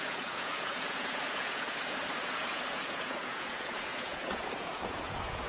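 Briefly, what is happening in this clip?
Small forest creek running and splashing over rocks close to the microphone, a steady rushing water sound.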